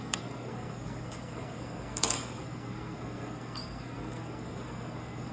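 Small metallic clicks and one brief clatter about two seconds in, as breaker points and a condenser are fitted into a tractor distributor by hand with needle-nose pliers. A steady low hum runs underneath.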